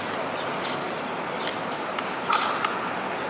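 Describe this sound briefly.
Steady outdoor background noise in an open lot.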